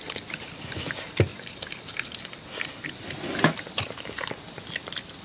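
Japanese badger chewing up close: irregular small crunching clicks, two of them louder.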